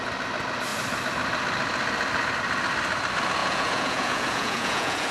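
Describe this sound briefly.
Scania R500 tractor-trailer's V8 diesel running as the truck creeps closer at low speed.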